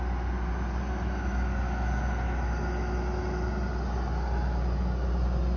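Diesel engine of a JCB JS 205 tracked excavator running steadily at working speed while the upper structure swings round and the boom lifts under hydraulic power.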